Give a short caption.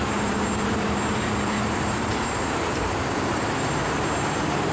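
Steady highway traffic noise from vehicles going by on the open lanes.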